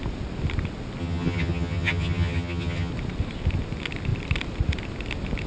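Light rain: faint, irregular ticks of raindrops landing on the camera, over a low rumble of wind on the microphone.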